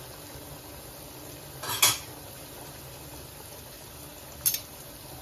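Sugar syrup bubbling steadily in a stainless steel pot, with a metal spoon clinking against the pot once about two seconds in and twice more, more lightly, near the end.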